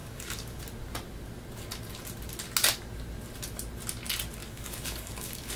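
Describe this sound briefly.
A small clear plastic bag crinkling as it is handled and worked open by hand. There are scattered sharp crackles and clicks.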